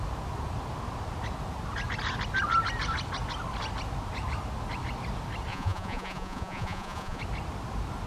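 A bird calling in a rapid series of short, sharp notes starting about one and a half seconds in, quick and crowded at first, then slowing, spacing out and fading away, over a steady low rumble.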